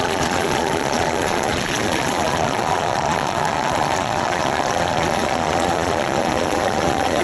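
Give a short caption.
Pot of chicken curry boiling on the stove, bubbling steadily.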